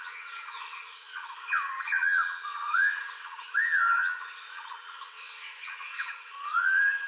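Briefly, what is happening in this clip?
Recorded birdsong.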